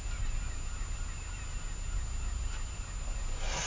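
Steady low rumble with faint wavering bird calls, then a loud rustling burst near the end as a hand brushes the camera.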